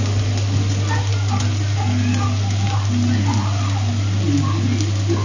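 A thin pancake sizzling quietly in a nonstick frying pan, with faint scattered crackles over a steady low hum.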